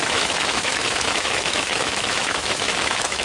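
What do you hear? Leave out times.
Rain falling.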